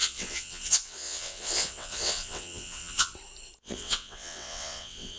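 Close-miked eating sounds: wet chewing and mouth clicks, with sticky squelches of rice and pork rib curry being mixed by hand, in many short irregular clicks.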